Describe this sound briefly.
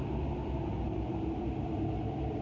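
MTR East Rail Line electric train pulling in and slowing to a stop at the platform: a steady low rumble with a running hum that gradually fades as the train halts.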